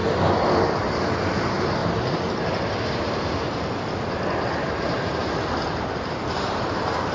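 Empty covered hopper grain wagons of a freight train rolling past, a steady noise of steel wheels on rail.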